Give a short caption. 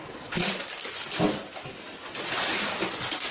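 Close-up eating sounds of two people biting and chewing burgers.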